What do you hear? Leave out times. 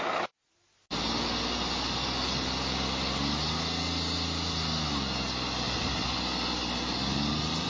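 Diesel engine of a John Deere farm tractor running under load as it pulls a loaded trailer through a muddy field. The engine speed rises and falls now and then.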